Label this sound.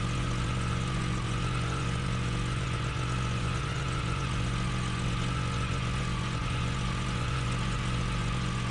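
motorcycle engine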